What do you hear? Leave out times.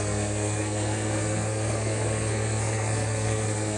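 An engine running steadily.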